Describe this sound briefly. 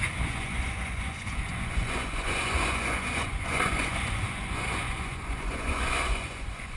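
Snowboard sliding over packed snow.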